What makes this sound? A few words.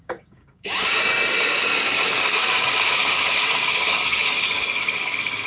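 drill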